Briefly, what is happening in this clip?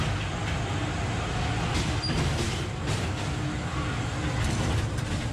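Ghost train car rumbling and clattering along its track, a steady loud rumble with occasional knocks.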